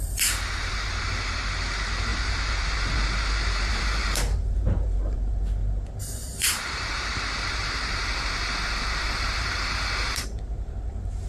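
Butane jet torch lighter fired twice to heat a vaporizer's brass tip: each burn starts with a sharp ignition click, hisses steadily for about four seconds, and stops with a click when released.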